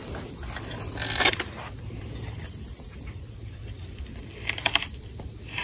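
Mostly quiet, with a few faint scrapes and rustles, near one and a half seconds in and again about four and a half seconds in, as the duct-taped target panels are handled and cut at with a knife.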